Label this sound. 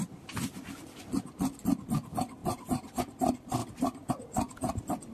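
scissors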